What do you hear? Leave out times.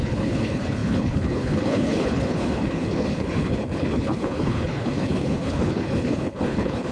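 Intermodal freight train's well cars, loaded with containers, rolling past close by at speed: a steady, loud rumble of steel wheels on the rails with a faint ringing tone above it.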